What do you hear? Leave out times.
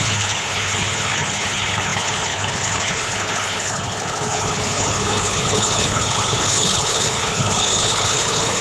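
Universal 650 tractor's four-cylinder diesel engine working under load as it drags long logs.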